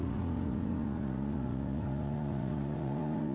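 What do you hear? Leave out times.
Honda Talon's parallel-twin engine running under load while the side-by-side wades through deep lake water.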